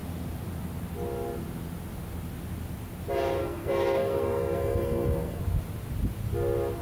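Amtrak Silver Star's locomotive horn sounding as the train approaches, a chord of several notes: a short blast about a second in, a short and a long blast around the middle, and another short blast near the end, over a steady low rumble.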